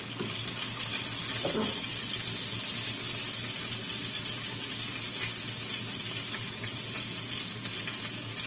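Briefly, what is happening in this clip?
Whole chicken frying in hot oil in a pan: a steady sizzle.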